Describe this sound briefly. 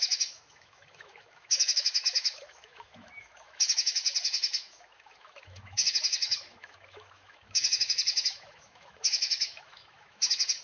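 Songbird 'tembakan' calls used as mastering material for competition birds.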